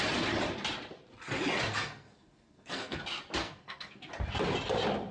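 A man's loud, breathy cries in several bursts as he strains under a loaded barbell that has come down on his chest during a failed bench press. Sharp thuds near the end as he rolls off the bench and the bar and bumper plates shift.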